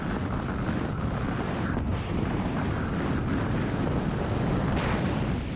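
Wind buffeting the microphone and mountain bike tyres rumbling over loose gravel at speed, a loud steady noise heaviest in the low end.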